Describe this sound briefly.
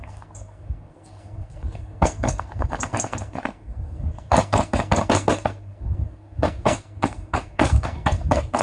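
Clear plastic packaging bag of a toy accessory set crinkling and crackling as it is handled, in several stretches of quick crackles.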